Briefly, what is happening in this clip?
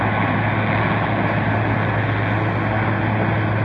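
Helicopter hovering, its rotor and engine making a steady drone with a constant low hum.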